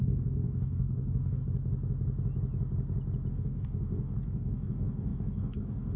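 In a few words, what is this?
car engine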